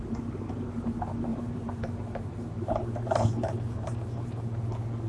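Whiteboard being wiped clean with short, uneven rubbing strokes, loudest in a brief cluster near the middle, over a steady low hum.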